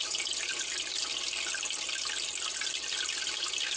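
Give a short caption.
Steady splashing and trickling of moving aquarium water, with a dense fine crackle of small drops.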